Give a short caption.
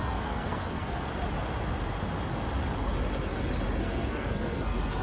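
Steady city road traffic: cars and buses running past on a wide street.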